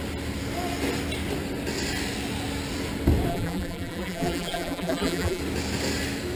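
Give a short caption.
Electric RC short-course trucks (Traxxas Slash) racing on a dirt track: a steady mix of motor whine and tyre noise over a constant hum.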